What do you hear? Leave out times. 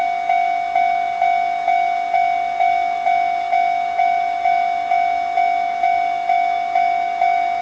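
A railway level-crossing bell dinging in an even rhythm.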